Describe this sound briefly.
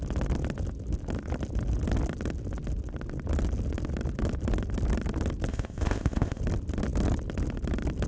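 Wind buffeting the microphone on a moving mountain bike, a steady low rumble with frequent small rattles and knocks as the bike jolts over a rough dirt track.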